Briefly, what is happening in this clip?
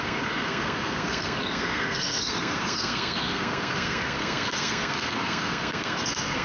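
Outdoor ambience: steady low background noise with small birds chirping on and off.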